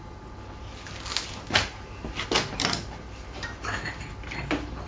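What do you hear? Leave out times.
Metal clinks and knocks of tools and parts being handled while a motocross bike's front wheel is fitted: a dozen or so sharp, irregular strikes.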